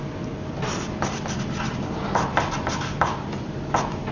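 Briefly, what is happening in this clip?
Pencil writing on a sheet of paper: short scratchy strokes in quick runs, with pauses between words.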